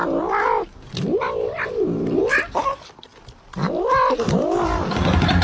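A domestic cat yowling and meowing insistently in a series of long calls that rise and fall in pitch, with short pauses between them, as it begs for a person's food.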